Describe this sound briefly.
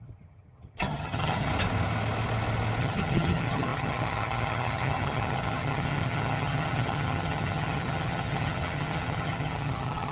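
Diesel engine of a 1997 International 4700 truck (a DT466) running as the truck pulls out and drives off.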